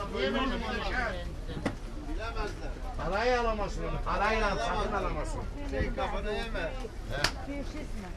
Maybachufer, weekly market - market walking
Maybachufer market walk, spring Tuesday, sunny but nor warm, rather quiet market, i.e. not so much sellers shouting.
field radio - an ongoing experiment and exploration of affective geographies and new practices in sound art and radio.
(Tascam iXJ2/iPhoneSE, Primo EM172)
Berlin, Deutschland, 7 May 2019